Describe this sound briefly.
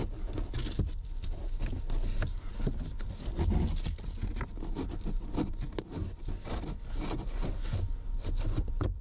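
A pleated cabin filter being slid by hand up into its plastic housing: an irregular run of scraping and rustling with many small clicks and knocks as the filter frame rubs against the plastic, over a steady low hum.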